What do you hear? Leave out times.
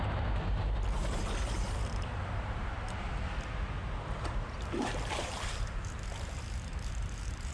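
Wind rumbling on the microphone.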